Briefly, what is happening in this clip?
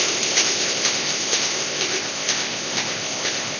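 Automatic square-bottom paper bag making machine running.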